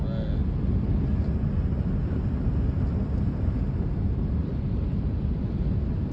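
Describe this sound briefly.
Loud, steady low rumble of wind and road noise inside a box-body Chevrolet Caprice cruising at highway speed.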